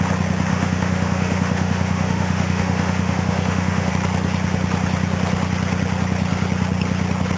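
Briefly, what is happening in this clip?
Narrowboat engine running steadily under way, with the propeller churning the water.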